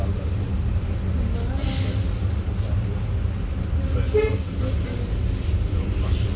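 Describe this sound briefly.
Volvo B5LH hybrid double-decker bus running, heard from the upper deck: a steady low rumble of drivetrain and road, with occasional rattles and knocks from the body.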